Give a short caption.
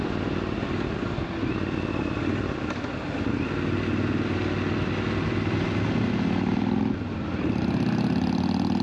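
Triumph Scrambler 1200 XC parallel-twin engine running under way, heard over wind and road noise.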